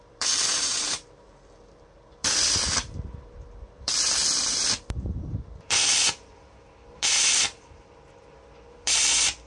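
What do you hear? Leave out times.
Stick (MMA) arc welder tack-welding steel brackets to a compressor tank.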